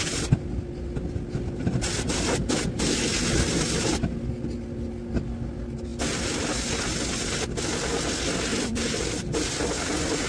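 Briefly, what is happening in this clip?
Sandblast cabinet nozzle blasting abrasive at a rusty, painted metal mower part, stripping it to bare metal.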